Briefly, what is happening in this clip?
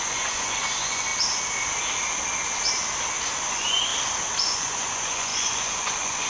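Amazon rainforest ambience: a steady high-pitched insect chorus with scattered bird calls over it. The calls are short rising chirps and a few held whistles.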